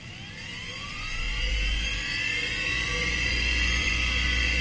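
Quantum Bigfoot CY 3240AT 5.25-inch, 3600 rpm hard drive spinning up at startup: the spindle motor's whine rises in pitch and grows louder over the first two to three seconds, then settles into a steady whine over a low hum at running speed.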